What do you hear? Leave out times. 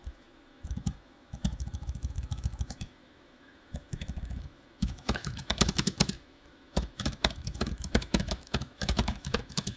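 Typing on a membrane computer keyboard.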